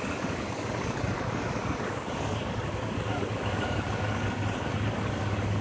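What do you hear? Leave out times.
Steady road noise from riding in a moving vehicle through traffic: a low engine hum and rushing air, with the hum swelling a couple of times along the way.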